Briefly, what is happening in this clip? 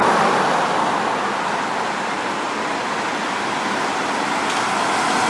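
Street traffic on an asphalt road.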